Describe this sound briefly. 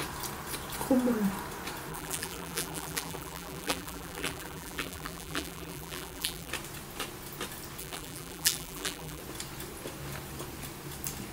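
A person eating close to the microphone.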